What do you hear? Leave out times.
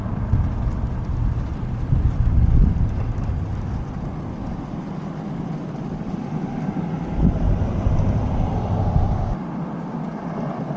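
Winter storm outdoors.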